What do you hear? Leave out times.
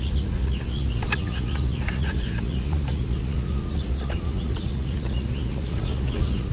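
Small birds chirping and twittering over a steady low background rumble, with a few faint clicks as a plastic torch body is handled and taped.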